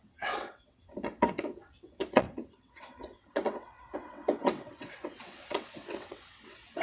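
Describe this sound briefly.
Irregular clicks, clanks and rustles of hands working metal car parts and tools while fitting a piece of the carburetor and throttle linkage.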